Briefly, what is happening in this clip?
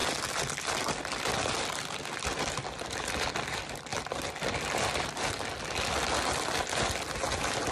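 Plastic parcel bag and packaging crinkling and rustling continuously as they are handled and unpacked, full of sharp little crackles.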